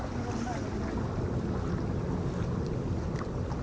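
Steady low rumble of wind buffeting the microphone, with a few faint ticks near the end.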